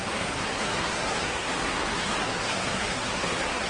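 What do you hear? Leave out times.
Steady, loud rainfall: an even, unbroken hiss of rain falling on surfaces.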